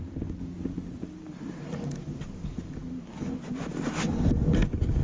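Low rumble of wind on the microphone, with a few knocks and rubbing sounds from moving about in a plastic fishing kayak about three and a half to four and a half seconds in.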